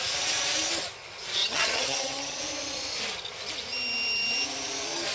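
V-tail quadcopter's brushless motors and propellers whining through flips and rolls, the pitch swooping up and down with the throttle and dropping away briefly about a second in. A short, steady high tone sounds around four seconds in.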